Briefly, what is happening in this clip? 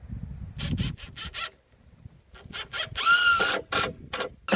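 Cordless drill driving deck screws through boards into the wooden joists below.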